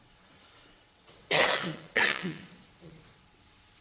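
A person coughs twice in quick succession, starting about one and a half seconds in.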